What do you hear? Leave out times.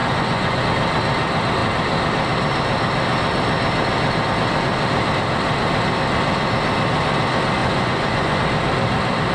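Steady, even machinery noise of an engine room, with no distinct knocks or clanks standing out.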